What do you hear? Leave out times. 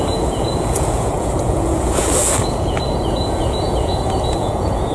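Scattered sharp snaps and crackles as birch bark is torn and peeled off a fallen birch branch by hand, with dry leaf litter rustling, over a quiet outdoor background with faint bird calls.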